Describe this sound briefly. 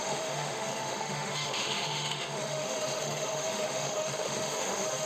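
Metal lathe running steadily while a boring bar cuts inside a spinning workpiece to internal-thread size, a continuous machine hum with a steady whine.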